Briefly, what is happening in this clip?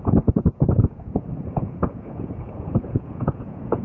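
Wind buffeting the microphone on a boat running at high speed, mixed with engine and water noise.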